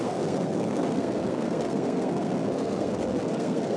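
Space Shuttle Discovery's solid rocket boosters and main engines firing during ascent: a loud, steady, deep rumble of rocket noise with no break.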